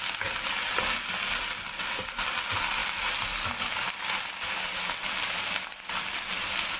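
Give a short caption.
Finely chopped onion with garlic and ginger paste sizzling in hot oil in a non-stick wok, stirred and scraped with a wooden spatula.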